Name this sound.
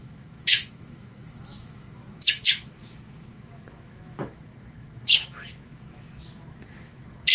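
bird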